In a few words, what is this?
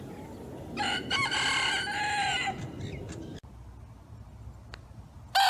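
rooster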